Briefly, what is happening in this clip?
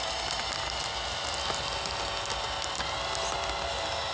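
A 1/14 scale RC bulldozer's geared electric track-drive motors whining steadily as it crawls through loose dirt, with scattered clicks.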